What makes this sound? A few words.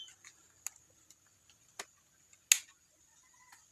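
plastic panel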